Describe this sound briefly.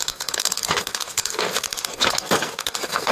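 Steel chisel raking old mortar out of a joint between bricks.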